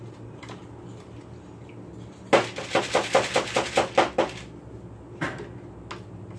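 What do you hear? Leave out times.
A spoon scraping and clicking against a metal mixing bowl while scooping out cookie dough.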